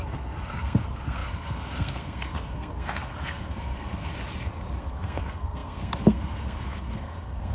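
Tissue paper rustling as it is pulled out of a pair of studded wedge espadrille sandals, with a few soft knocks as the shoes are handled on a tabletop; the loudest knock comes about five and a half seconds in.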